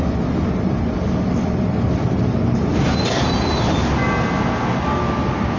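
Inside a CTA Blue Line rapid-transit car standing at a station: a steady low rumble from the car, a sharp click a little past halfway, then faint steady high-pitched tones through the second half.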